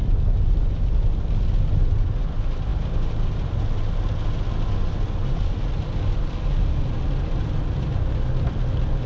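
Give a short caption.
Peugeot Boxer van driving on a wet road, heard from inside the cab: a steady low engine and road rumble with the hiss of tyres on wet tarmac.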